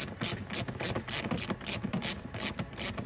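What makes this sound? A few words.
ratchet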